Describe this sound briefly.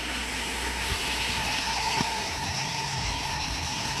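2007 Dodge Caravan's 3.3-litre V6 starting and catching.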